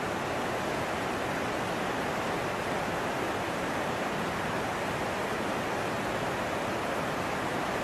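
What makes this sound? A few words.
river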